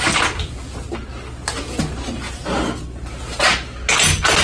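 Handling noises of work in progress: short scrapes and light knocks at irregular intervals, with a sharp knock just before the end.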